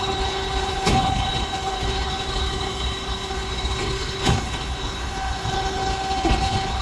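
Peerless VB-1820XL vertical band saw running steadily under its 480-volt three-phase motor: a constant hum with several steady whining tones. Three short clicks come a couple of seconds apart.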